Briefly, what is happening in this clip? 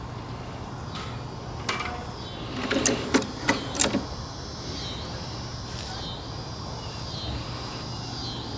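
Nakamichi unidirectional auto-reverse cassette mechanism clicking and clunking.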